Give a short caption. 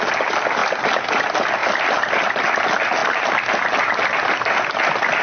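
A crowd of guests applauding.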